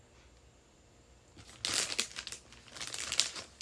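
Crinkling and rustling of something being handled close to the microphone, in two stretches about a second apart after a short quiet start.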